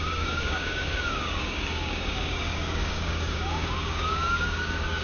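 Fire truck siren wailing in slow cycles, each rising for about a second and then falling slowly over about three, twice, over a steady low rumble.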